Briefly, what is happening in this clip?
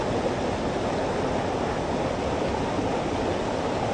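Mountain headwater stream rushing with a steady, unbroken water noise, still running high after heavy rain.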